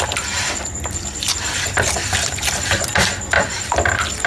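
A spatula stirring melted butter and icing sugar in a glass bowl, with irregular light taps and scrapes of the spatula against the glass.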